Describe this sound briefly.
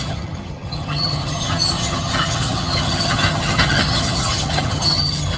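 Crawler bulldozer's diesel engine running steadily as the machine works.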